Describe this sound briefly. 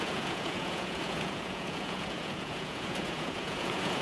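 Heavy rain falling on a car's roof and windshield, heard from inside the car, with the downpour coming in louder waves several times.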